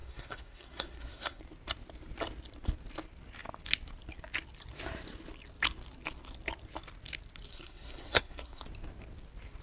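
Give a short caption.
Close-miked chewing and biting of crispy fried chicken.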